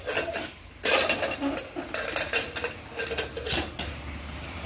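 Steel kitchen utensils and pots clinking and clattering as they are handled on a counter: a run of light knocks and clinks starting about half a second in.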